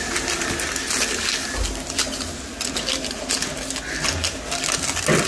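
Aluminium hair foils crinkling and plastic gloves rustling as foil packets are folded around sections of hair: faint, irregular crackles.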